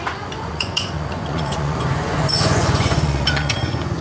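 Light metallic clicks and clinks from hands working on the opened cylinder head of a disassembled Yamaha Mio J scooter engine, with one sharper clink about halfway through. Under them is a low engine rumble from passing traffic that swells and then fades.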